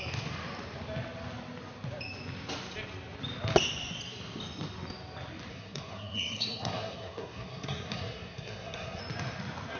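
Basketballs bouncing on a hardwood gym floor amid short, high sneaker squeaks, echoing in a large hall. One sharp bang about three and a half seconds in is the loudest sound.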